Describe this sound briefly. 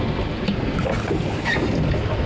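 Low steady rumble of a slow-running outboard and wind, with a few short sharp knocks and a splash as a cast net is hauled and thrown from the bow of a fiberglass center console boat.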